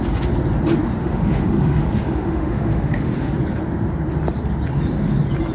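A flock of chickens murmuring low and continuously, with a couple of short, higher bird chirps near the end.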